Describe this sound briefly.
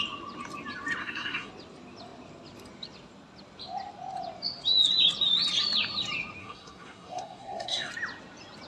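Zebra doves calling.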